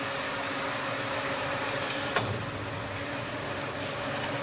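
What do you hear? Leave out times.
Rotary bottle rinsing machine running.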